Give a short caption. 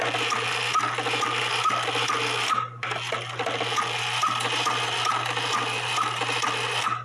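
Antique count-wheel cuckoo quail clock movement running.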